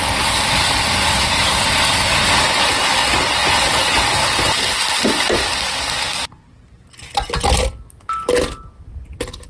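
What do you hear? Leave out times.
Rice-flour paste simmering in a stainless saucepan while a silicone spatula stirs it.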